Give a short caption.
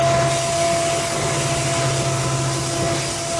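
Loaded coal hopper wagons of a long freight train rolling past on the rails, a steady rumble of wheels.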